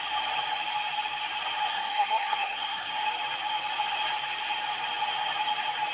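Metal lathe running while a single-point tool takes a facing cut across a spinning paper-plate die, turning it down to reduce its depth. A steady mechanical whir with a constant high ringing tone from the cut.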